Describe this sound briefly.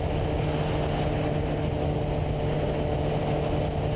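Suzuki GSX-R1000's inline-four engine running steadily at highway cruising speed.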